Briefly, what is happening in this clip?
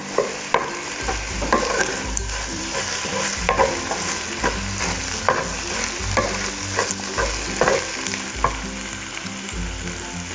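Wooden spatula stirring and turning kimchi fried rice in a nonstick frying pan, knocking against the pan at irregular intervals over a steady sizzle of the rice frying.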